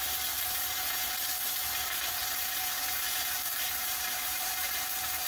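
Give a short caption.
Stick welding arc from a Titanium Unlimited 200 welder: a steady crackle and sizzle with rapid small pops over a low hum.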